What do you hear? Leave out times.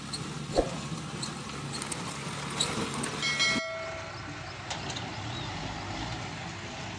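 Diesel engine of a tipper lorry running as the truck drives slowly over rough dirt ground.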